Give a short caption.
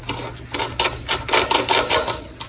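Light, irregular metallic clicks and ticks from a bicycle freewheel cog cluster being turned by hand onto the threads of an ebike's rear hub motor. A faint steady low hum sits underneath.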